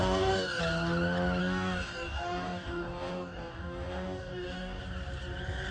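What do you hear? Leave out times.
A car spinning donuts: its tyres squeal without a break while the engine revs rise and fall over and over.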